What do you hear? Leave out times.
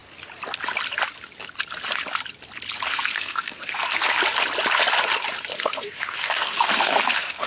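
Muddy creek water splashing and sloshing as a woven bamboo basket is dipped in and lifted out, the water trickling back through its weave. The splashing comes in irregular spells.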